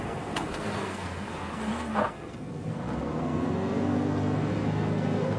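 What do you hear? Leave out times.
A car engine starting and revving, its pitch rising and falling.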